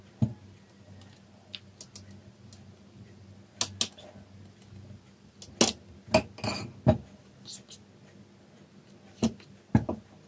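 Kitchen utensils clinking and tapping against bowls and dishes while a cake filling is being spread level. The taps are scattered, a few louder ones come about five and a half to six and a half seconds in, and a faint steady hum runs beneath.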